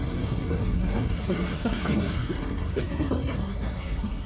Soundscapes > Other
A simple recording of me waiting for a train to pass in with cargo of logs. You will hear the train stopping for a moment and keeps going after only a few seconds. At the end you hear diesel engine starting of the small truck and the radio starting with the car. I left the whole clip uncut, its recorded with my samsung s20 ultra voice recorder.